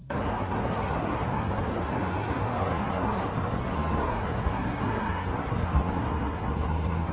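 Steady street traffic noise cutting in abruptly a moment in and holding evenly.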